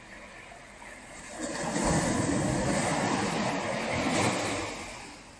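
A wave breaking on the beach: the surf swells about one and a half seconds in, stays loud for a couple of seconds, then washes out and fades near the end, over a steady low hiss of the sea.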